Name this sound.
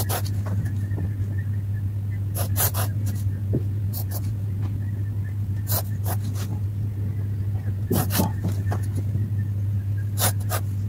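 pencil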